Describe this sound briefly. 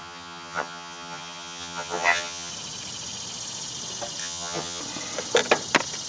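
Filter pliers clicking and knocking against a spin-on oil filter as it is worked loose by hand, with scattered metal clicks.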